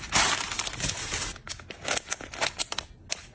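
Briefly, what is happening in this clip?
Hands handling plastic and paper skincare packaging, with a plastic-wrapped pack of lotion tissues among it.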